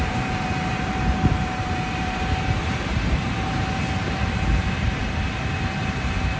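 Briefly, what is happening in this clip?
Tractor towing a beach-cleaning sand rake, its engine running steadily: a low, uneven rumble with a thin steady whine over it.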